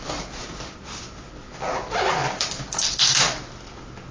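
Knife slitting the packing tape on a cardboard box: a run of sharp ripping, scratching strokes starting about two seconds in, loudest near the end of the run, with light handling of the box before it.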